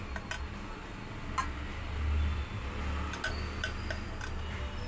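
A steel spoon clinks lightly against a stainless steel puttu tube as grated coconut is spooned in for a layer: scattered sharp metallic ticks, about seven in five seconds, over a low hum.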